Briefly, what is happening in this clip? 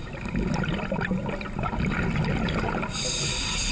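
Scuba diver breathing on a regulator underwater: rumbling exhaled bubbles.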